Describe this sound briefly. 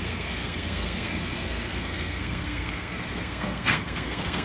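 Steady low rumble and hum of industrial laundry machinery in a ship's laundry, with a few sharp clacks scattered through.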